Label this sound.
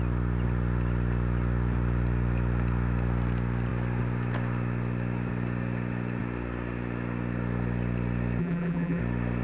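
steam locomotive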